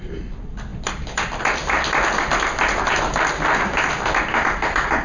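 Audience applauding, starting about a second in and stopping at the end.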